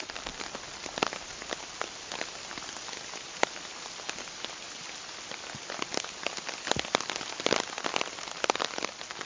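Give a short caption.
Raindrops pattering on a tent's flysheet and the surrounding woodland, a dense run of small ticks.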